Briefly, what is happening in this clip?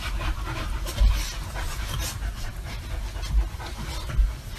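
Chow chow panting in quick, noisy breaths, with a few soft low thumps.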